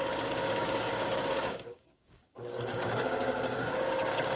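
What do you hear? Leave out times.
Brother PQ1500SL sewing machine stitching steadily at speed during free-motion quilting.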